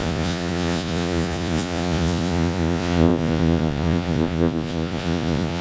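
Loud storm wind and rain near a tornado, a dense gusty rush with wind buffeting the microphone.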